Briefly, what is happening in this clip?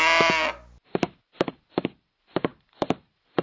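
A string of farm-animal and insect sounds.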